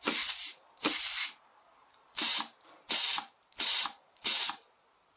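Short blasts of compressed air from a blow nozzle, regulated to about 65 psi, fired into the clutch-pack apply ports of a Mazda FN4AEL / Ford 4F27E automatic transmission case: an air pressure test showing that the clutch pistons apply. Six hisses of about half a second each, two, then a pause, then four.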